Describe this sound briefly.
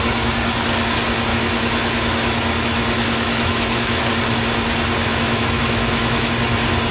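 Bench fume extractor fan running with a steady whir and a low hum.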